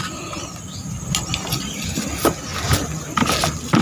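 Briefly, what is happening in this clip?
Handling sounds on dry ground: scattered light clicks, knocks and rustles from footsteps through dry, cracked rice-field stubble and a hand on a plastic bucket.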